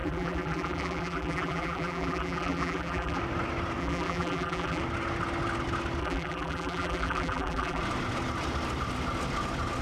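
KiwiRail DC-class diesel-electric locomotive running steadily as it ploughs through deep snow: a constant low rumble with a held whining tone over it.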